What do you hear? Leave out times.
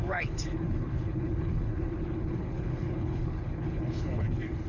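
Road noise inside a moving car's cabin at highway speed: a steady low rumble of tyres and engine.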